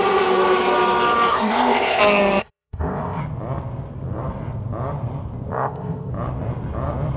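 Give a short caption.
An open-wheel race car passes at speed.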